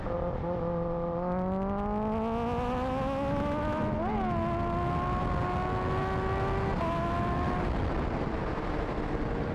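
Heavy wind rush on the microphone at highway speed, over a Kawasaki Ninja H2's supercharged inline-four whose engine note rises steadily as the bike accelerates. The pitch jumps briefly about halfway through, then the note breaks off and settles lower near the end as the throttle eases.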